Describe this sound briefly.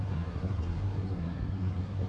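A boat engine running steadily.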